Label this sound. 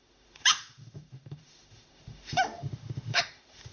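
puppy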